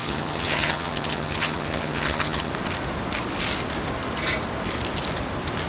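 Dry instant-noodle blocks crackling as they are broken by hand, with the rustle of a foil seasoning sachet, as scattered small crackles and ticks over a steady hiss.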